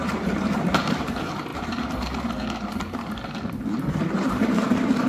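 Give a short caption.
Hand-cranked salad spinner spinning washed arugula dry.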